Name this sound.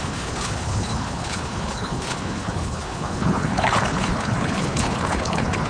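camera shutter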